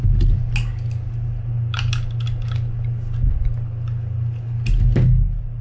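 Small clicks and taps as a partly disassembled Penn Spinfisher 5500SSV spinning reel and a small screwdriver are handled, with a louder knock about four and a half seconds in, over a steady low hum.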